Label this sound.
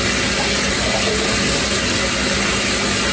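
water tap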